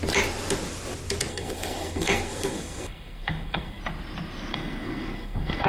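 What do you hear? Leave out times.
Scattered light metal clicks and ticks as a scooter's brake lever is worked by hand at its pivot mount to remove it.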